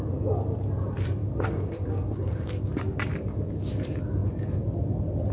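A cat's claws clicking and scraping on a stone tile floor as it paws at a beetle, a cluster of short sharp ticks from about one to four seconds in and one more near the end, over a steady low background hum.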